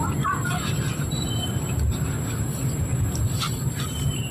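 Forest background with a short call about half a second in, a few thin high bird chirps, and one sharp click about three and a half seconds in, over a steady high whine.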